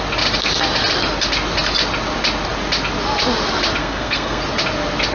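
Light, irregular clicks, two or three a second, as metal multimeter test-probe tips tap and scrape against the solder points of a power-supply circuit board.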